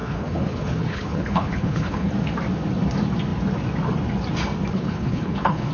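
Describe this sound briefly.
Steady low hum of kitchen equipment, with scattered light clicks and knocks of kitchen work.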